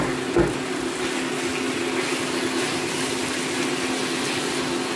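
Minced beef sizzling faintly in a hot nonstick frying pan, with two short knocks of a wooden spatula against the pan in the first second. The sound cuts off suddenly just before the end.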